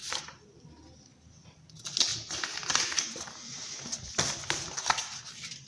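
Sheets of paper rustling and crinkling as they are handled, with scattered light clicks, starting about two seconds in: a written sheet lifted away and a fresh blank sheet laid down.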